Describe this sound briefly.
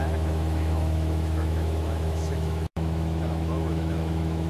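Light airplane's piston engine running at high power, a loud, steady drone heard inside the cabin.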